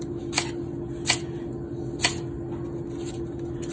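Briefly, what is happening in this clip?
Knife slicing a cucumber thin on a cutting board.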